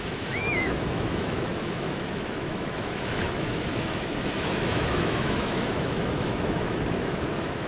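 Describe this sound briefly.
Ocean surf washing onto a beach, a continuous rush of waves that swells and eases.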